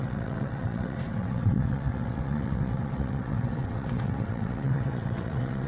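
A car's engine running, heard from inside the car as a steady low rumble, with a few faint ticks.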